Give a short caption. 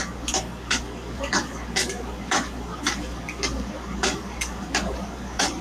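Footsteps of people walking briskly on a hard floor.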